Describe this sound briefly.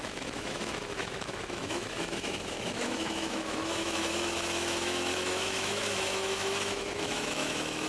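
Ford Mustang race car's V8 engine heard from inside the cabin, pulling hard in a long, slowly rising note.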